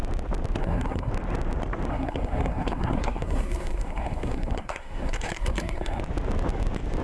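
Fireworks display: aerial shells bursting in a dense run of sharp bangs and crackles over a constant heavy low rumble.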